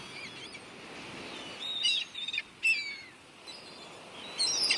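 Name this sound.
ocean waves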